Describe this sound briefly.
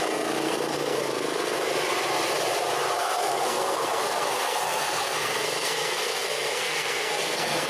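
Steady outdoor background noise, like distant traffic.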